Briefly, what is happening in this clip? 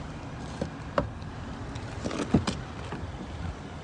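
A few scattered sharp clicks and knocks over a faint steady outdoor background.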